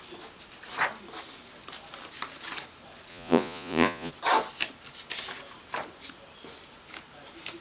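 Sketchbook pages being turned and handled: faint paper rustles and flaps, with a cluster of louder ones near the middle.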